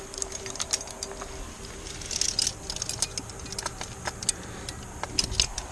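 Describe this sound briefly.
Metal climbing gear (carabiners, quickdraws and protection racked on the harness) clinking and jangling in irregular clusters as the climber moves up the crack.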